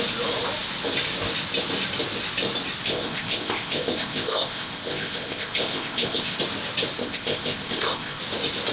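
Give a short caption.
A large batch of vegetables stir-frying in a pan over high heat, hissing steadily with steam, with frequent sharp clacks of a metal utensil against the pan.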